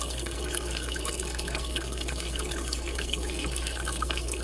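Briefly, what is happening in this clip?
Aquarium water circulating: a steady trickling, splashing sound over a low, steady hum.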